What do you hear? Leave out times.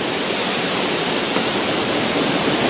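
Wind in the trees: a steady, even rushing hiss with no distinct events.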